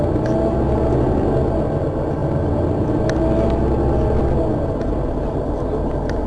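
Mercedes-Benz Citaro city bus's rear-mounted engine idling while the bus stands still: a steady low drone with a faint wavering whine above it.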